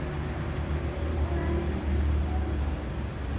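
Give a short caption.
Steady low rumble of bakery machinery, with a thin, steady high whine above it.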